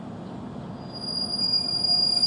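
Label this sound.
train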